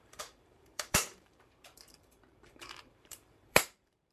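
A clear plastic sheet being broken up with pliers: a series of sharp plastic snaps and cracks as pieces are bitten off, the loudest about a second in and another sharp one near the end.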